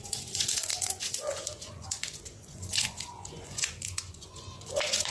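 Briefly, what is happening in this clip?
Parts of a Micromax Q301 smartphone being handled and pried apart: a thin plastic sheet crinkling, and scattered clicks and taps of plastic and metal.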